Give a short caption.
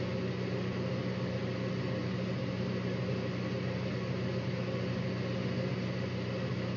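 Steady low mechanical hum, unchanging throughout.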